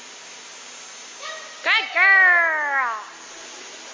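A dog's short sharp bark about two seconds in, followed at once by a long drawn-out call that slides down in pitch for about a second.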